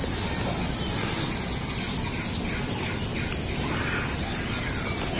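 Insects droning steadily in a constant high pitch.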